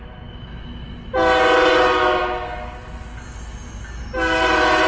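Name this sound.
train horn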